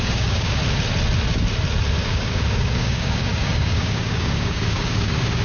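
Nissan Frontier's 4.0 V6 engine idling steadily while it warms up. It runs really quiet on freshly replaced timing chains and tensioners.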